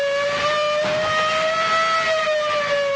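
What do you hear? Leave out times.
Police car siren wailing, its pitch sliding slowly down, up and down again, over the steady running of car engines.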